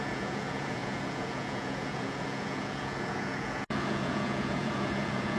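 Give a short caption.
Russell Hobbs stand mixer's motor running steadily with a high whine, its beater turning through thick blondie batter to mix in an egg in a stainless steel bowl, with a few light knocks.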